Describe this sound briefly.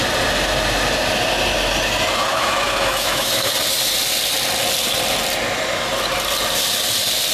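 Tineco Pure One S12 cordless stick vacuum, used handheld with its brush head, running steadily at full power in manual mode as it sucks up spilled rice, with several louder, hissier spells.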